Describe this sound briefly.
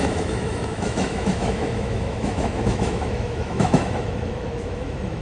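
A JR West 223-series electric train runs past at speed with a steady rumble, its wheels clattering over the rail joints.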